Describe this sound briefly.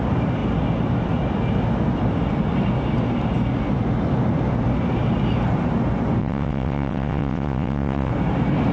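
Tokaido Shinkansen bullet train running at speed, heard inside the passenger car: a steady, loud, deep rumble of running noise, unbroken throughout.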